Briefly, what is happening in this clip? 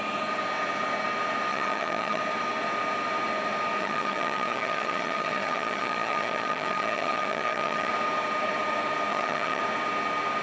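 Chevalier FCL-2480 CNC flat-bed lathe running under power, a steady mechanical hum of spindle and drive made of several steady tones.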